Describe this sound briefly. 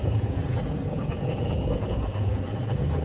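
Single-disc rotary floor machine running steadily, its brush scrubbing a shampoo-foamed rug.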